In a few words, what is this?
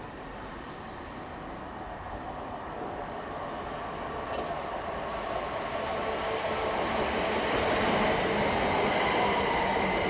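electric train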